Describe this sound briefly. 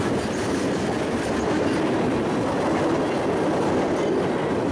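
Freight train cars rolling past at close range: steel wheels on rail making a steady loud rumble and rattle, with a regular clicking as each set of wheels goes by.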